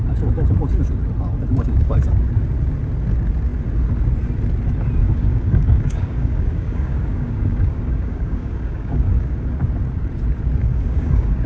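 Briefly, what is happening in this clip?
Steady low rumble of a Nissan sedan's engine and tyres heard from inside the cabin while driving, with a few faint voice fragments and clicks over it.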